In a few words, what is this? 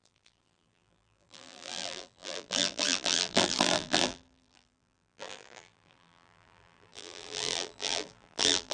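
impact driver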